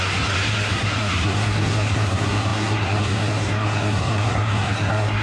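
Truck-mounted borewell drilling rig running: a steady low engine drone under loud, rough mechanical noise.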